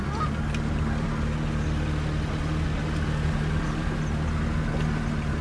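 Motorboat engine running steadily underway with a low, even hum; its note changes slightly just after the start.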